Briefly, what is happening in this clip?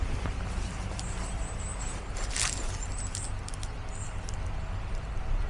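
Footsteps of someone walking outdoors, a few irregular soft steps, over a low steady rumble.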